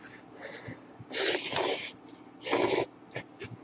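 A person slurping spicy curry ramen noodles, sucking them in with a rush of air: two short soft slurps, then two long loud ones about a second and a half and three seconds in.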